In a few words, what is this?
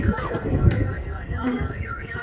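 car alarm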